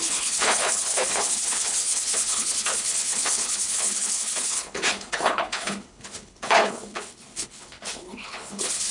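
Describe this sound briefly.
Body filler on a steel car hood being hand-sanded with sandpaper and a sanding block: a steady scratchy rasp of back-and-forth strokes.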